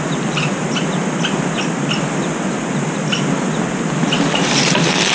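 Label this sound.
chirping animal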